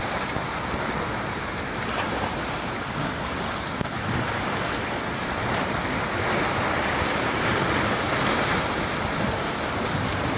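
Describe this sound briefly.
Sea waves washing against a rocky shoreline, with wind blowing across the microphone.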